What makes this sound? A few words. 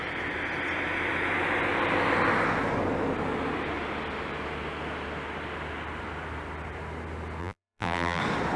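jet engine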